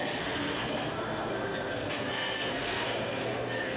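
Steady din of a busy buffet dining hall, with a brief clatter of utensils or dishes about two seconds in.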